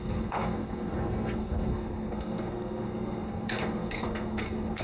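Wooden spoon stirring a cream sauce in a stainless steel skillet: a clink about half a second in, then a few short scraping strokes near the end. A steady low hum runs underneath.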